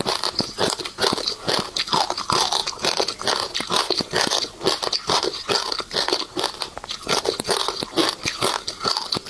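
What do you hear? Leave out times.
Passion fruit seeds crunching and crackling close to a clip-on microphone: a dense, rapid run of small sharp clicks, like seeds being chewed and handled.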